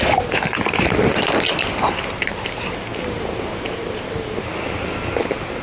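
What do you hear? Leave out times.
Cats crunching dry treats picked out of a felt snuffle mat.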